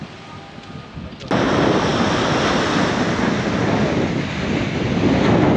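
Loud wind noise on the microphone mixed with sea surf. It cuts in abruptly about a second in, after a quieter stretch of background noise.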